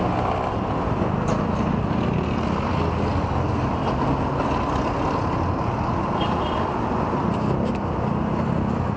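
A small motorcycle engine running as the bike rolls slowly through city traffic, with the steady hum of surrounding traffic. A few faint high chirps come near the end.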